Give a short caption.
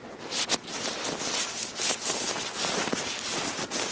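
Gloved hands rubbing close to the microphone, a continuous run of soft crackly friction strokes, as ointment is massaged onto the neck.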